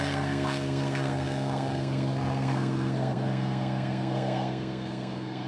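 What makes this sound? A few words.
propeller airplane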